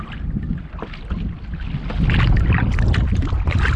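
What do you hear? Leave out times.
Water splashing and lapping around a paddled sea kayak, with wind noise on the microphone.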